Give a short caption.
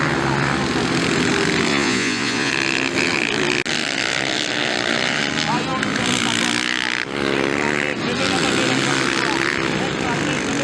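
Dirt bike engines revving up and down as motorcycles race on a dirt track, the pitch rising and falling with the throttle.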